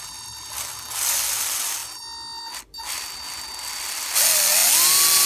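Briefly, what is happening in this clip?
Small RC electric motor driving LEGO Technic axles and gears, whirring in uneven short runs with plastic gear rattle.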